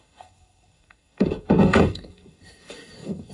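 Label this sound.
metal vise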